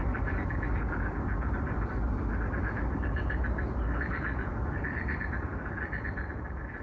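A chorus of frogs calling at night: a dense run of rapid pulsing calls that swells and fades in waves, with a low rumble underneath. The calls sound like a monster.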